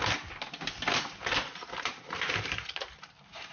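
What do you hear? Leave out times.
A plastic bag of mixed berries rustling and crinkling as berries are tipped out and dropped by hand into plastic tubs of oats, making irregular clicks and taps. Busy runs of rustling and tapping alternate with a short spell of a few separate taps.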